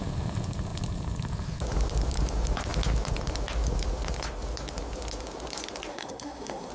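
Open wood fire crackling: a steady low rumble of flame, with sharp, irregular pops and snaps that come thick and fast from about one and a half seconds in.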